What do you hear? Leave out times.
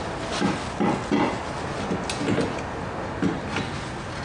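Irregular metallic clinks and knocks as a Toyota Prius front steering knuckle with its hub is worked by hand onto the drive-shaft splines and the ball joint.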